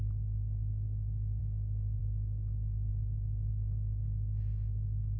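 BMW E92 M3's V8 engine idling with a steady low rumble. A few faint clicks come over it, and a brief hiss about four seconds in.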